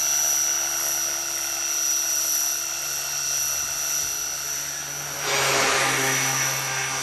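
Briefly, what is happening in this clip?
Align T-Rex 500 electric RC helicopter in flight, its Scorpion brushless motor and rotors giving a steady high whine.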